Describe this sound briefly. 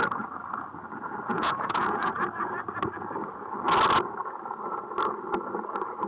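A boat's motor running steadily while the hull breaks through thick lake ice, with crunching and sharp knocks of ice against the hull.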